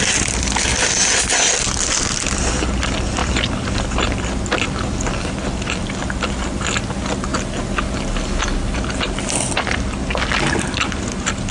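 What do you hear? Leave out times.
Close-miked biting and chewing of a pepperoni-and-pineapple pizza slice: soft, wet mouth clicks and crunches of the crust.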